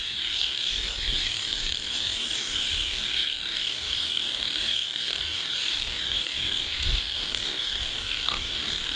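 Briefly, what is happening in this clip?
Steady, loud, high-pitched chorus of insects and frogs in paddy fields.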